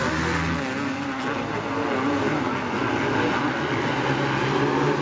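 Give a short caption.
A pack of outlaw karts, small winged dirt-track sprint karts, racing at speed, their engines running together in a steady, unbroken din.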